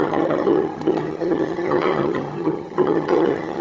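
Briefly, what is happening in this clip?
Several glass and steel pot lids spinning and wobbling on their rims on a wooden tabletop, their metal edges rattling and whirring against the wood in overlapping waves that swell and fade.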